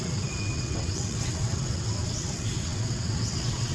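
Outdoor ambience: a steady high insect drone with a short rising chirp repeating about once a second, over a low steady rumble.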